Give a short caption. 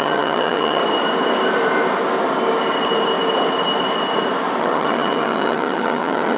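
R62A subway car running slowly through a tight curve, its wheels rumbling on the rails.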